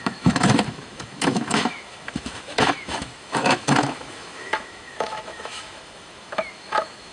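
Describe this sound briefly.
Footsteps crunching in snow, with a series of knocks and scrapes as a chainsaw is lifted off a wooden stump and packed into a wooden carrying case.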